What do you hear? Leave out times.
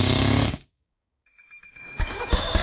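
Toyan single-cylinder four-stroke nitro engine being spun over by a starter in short bursts that grow longer.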